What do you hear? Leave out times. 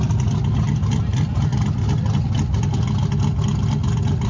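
Fox-body Ford Mustang drag car's engine idling loudly with a fast, choppy, steady beat as the car creeps toward the starting line.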